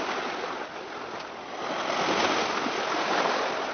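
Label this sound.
waves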